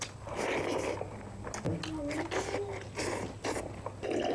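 Close-up eating sounds: chewing and mouth smacks, with fingers mixing rice and curry on plates.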